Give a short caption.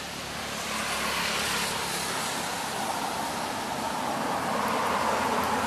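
A road vehicle approaching along the road.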